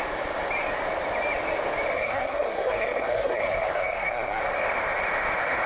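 Outdoor lakeside ambience: a steady background hiss with faint, irregular chirps repeating throughout, slowly growing a little louder.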